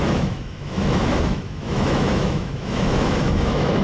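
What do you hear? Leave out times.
A small DC motor spinning a 3D-printed fan blade at 14.5 volts, its airflow rushing over the microphone as a wind-like noise.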